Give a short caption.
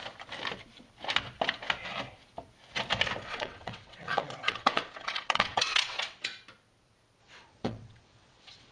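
The valve cover of a Chrysler 4.7 L V8 being worked loose and lifted off the cylinder head.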